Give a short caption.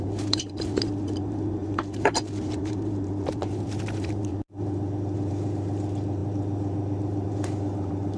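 Knife cutting raw chicken breast on a plastic cutting board and hands handling the wet meat: scattered soft clicks, knocks and squishes over a steady low hum.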